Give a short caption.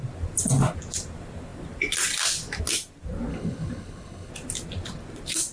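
Paper pattern sheets rustling and crinkling in short, irregular strokes as hands smooth and tape them together.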